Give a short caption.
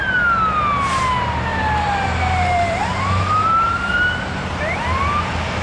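Emergency-vehicle siren wailing.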